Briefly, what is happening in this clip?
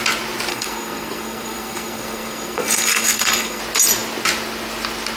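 Plastic snap clips of an Acer Aspire One netbook's top cover clicking loose as the cover is pried around its edge with a guitar pick: a series of separate sharp clicks and light plastic rattles.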